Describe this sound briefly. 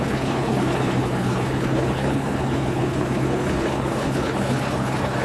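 Diesel engine of a rice combine harvester running steadily.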